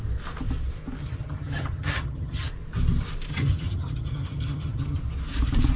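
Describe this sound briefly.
Soft rustling with scattered light scratches and taps, a cat moving about on carpet-topped wooden shelves.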